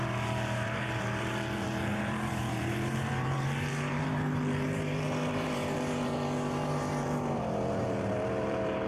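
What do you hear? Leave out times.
Mud bog trucks' engines revving hard at high rpm as the trucks plow through a deep mud and water pit.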